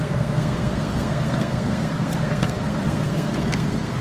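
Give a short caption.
Steady low background hum, with a few soft clicks as trading cards are handled and flipped through by hand.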